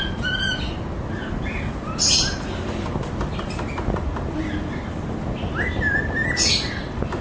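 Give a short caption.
Small birds chirping faintly in short clusters.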